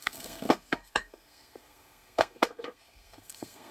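A wooden spoon mixing ground pork in a bowl, knocking against the bowl's sides. There are short sharp knocks in two clusters, around half a second in and again around two seconds in, with a few lighter taps after.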